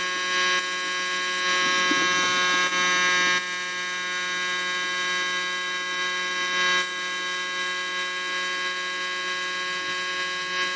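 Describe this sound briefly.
Abrasive blast cabinet with a steady electric hum, broken by a few short bursts of blasting hiss from the air-fed blast gun.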